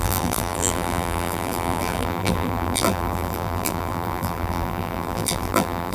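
1968 Dodge Charger's starter circuit clicking as the key is turned: a few sharp single clicks with several close together near the end, and the engine never cranks. The owner traces the clicking to a faulty starter solenoid.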